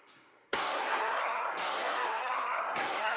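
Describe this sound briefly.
Pistol shots fired one after another in an indoor shooting range.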